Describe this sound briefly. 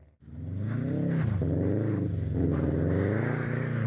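Subaru Impreza WRX's turbocharged 2.0-litre flat-four engine revving up and down again and again as the car drifts, its pitch swinging with each blip of the throttle.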